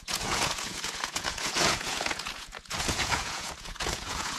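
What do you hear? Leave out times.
Plastic poly mailer bag crinkling and rustling as it is handled and opened, with small boxes sliding out of it.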